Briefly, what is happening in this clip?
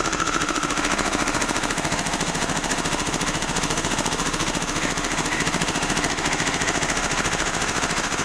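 Small engine aboard a fishing boat running steadily, with a fast, even pulsing beat.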